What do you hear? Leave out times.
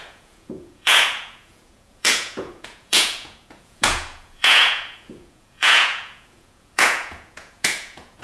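Hand claps and slaps on the knees in the rhythm of a clapping game, played without singing: a string of sharp claps, some in quick pairs, with a duller knee slap ending each phrase, four phrases in all.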